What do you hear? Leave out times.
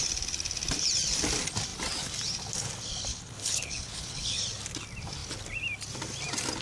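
Electric RC rock crawler's motor and gears whining, rising and falling with the throttle as it crawls over boulders, with scattered clicks and knocks of its tyres and chassis on the rocks.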